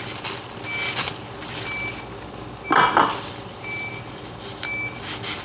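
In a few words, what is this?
vegetable peeler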